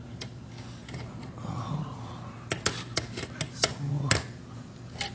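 Screwdriver clicking and tapping against the metal terminal screws and plastic housing of a doorbell chime: a scatter of sharp clicks, most of them close together about two and a half to four and a half seconds in.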